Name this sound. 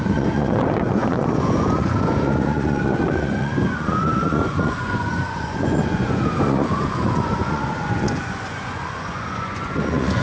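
siren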